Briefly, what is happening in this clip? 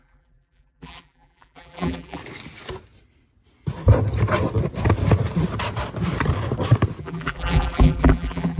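Handling noises from unpacking: irregular scraping and rustling with many sharp knocks, in stretches broken by short pauses.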